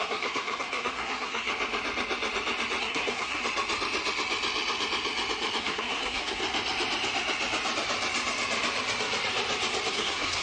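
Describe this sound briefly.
Peppercorn A1 Pacific steam locomotive 60163 Tornado working hard with its train.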